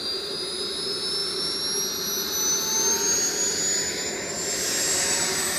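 Small gas turbine of a radio-controlled model jet spooling up: a high whine rising steadily in pitch, with a rush of exhaust noise building about four seconds in.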